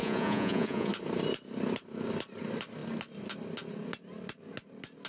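Hand hammer striking a leaf-spring steel knife blank on a steel anvil block, in sharp metal-on-metal blows about two or three a second that come quicker and lighter toward the end. A steady background noise fades out after the first second and a half.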